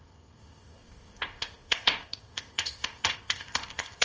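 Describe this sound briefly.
Metal spoon stirring mayonnaise and pomegranate molasses in a small ceramic bowl, clinking against the bowl. After a couple of single clinks.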